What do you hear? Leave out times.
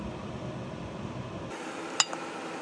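Spatula scraping mashed potato from a steel saucepan into a glass baking dish, with a few sharp clinks of utensil on pot and glass, over a steady background hum.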